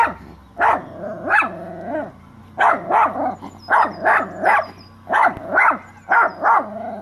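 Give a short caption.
Jack Russell terrier barking over and over in quick runs of short, sharp barks with brief pauses between: alarm barking at an unfamiliar robotic lawn mower.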